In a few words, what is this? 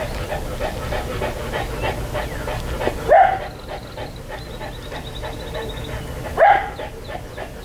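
dog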